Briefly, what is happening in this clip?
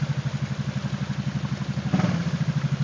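ATV engine running at low speed, revving up in repeated bursts as the quad crawls over rocks.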